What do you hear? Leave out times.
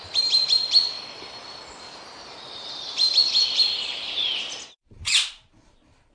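A dense chorus of birds chirping, many short downward-sweeping calls repeating over a steady hiss.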